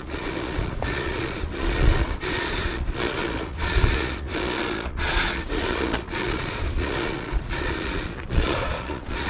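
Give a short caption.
A hiker's heavy huffing and puffing through a face mask while climbing steep stairs, the breaths coming in a quick, even rhythm.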